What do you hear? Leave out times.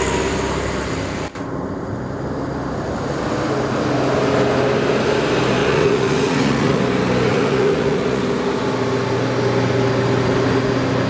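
Heavy diesel engine of a Mitsubishi Fuso 220 PS six-wheel box truck labouring uphill at crawling speed, its pitch rising and falling slowly as it pulls, with the sound breaking off abruptly a few times.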